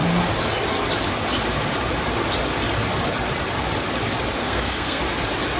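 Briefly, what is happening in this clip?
Ground spice paste frying in hot oil in a wok.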